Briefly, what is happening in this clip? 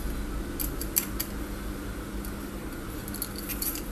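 Small screwdriver clicking and scraping on the brass terminal screws of a plastic screw-type bulb holder as the wires are fastened, in scattered light clicks.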